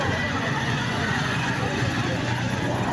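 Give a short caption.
Loud din of a crowd among motorcycles: engines running under many voices.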